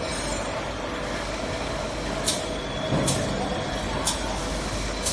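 Six-station tapping machine running: a steady machine noise, with short sharp hisses of released compressed air about five times in the second half, the loudest a double hiss near the end.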